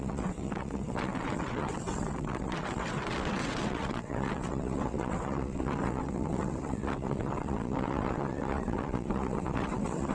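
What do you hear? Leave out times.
Passenger train running at speed, heard from a coach window: a steady rumble of wheels on the track with frequent irregular clicks and knocks, and heavy wind buffeting the microphone.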